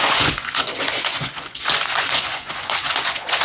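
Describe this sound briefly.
Plastic packaging of a diamond painting kit being handled, crinkling irregularly.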